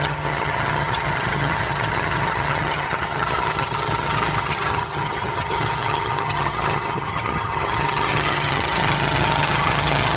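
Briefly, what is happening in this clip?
Stuart Turner R2 generator set's small single-cylinder engine running steadily with a fast, even firing beat.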